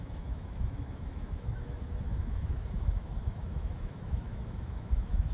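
Steady, high-pitched drone of an insect chorus, with a low, uneven rumble underneath that swells briefly near the end.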